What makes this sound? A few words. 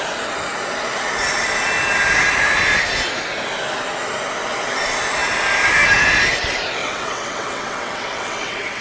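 dust extractor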